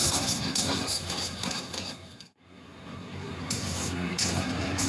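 Metal spatula scraping and stirring a thick spice paste around an aluminium kadai in repeated strokes over a steady low hum, while the masala is fried until the oil separates. The sound fades out about halfway through and picks up again a second later.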